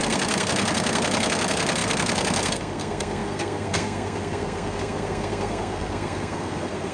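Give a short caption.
Computerized embroidery machine stitching, a fast, dense needle clatter.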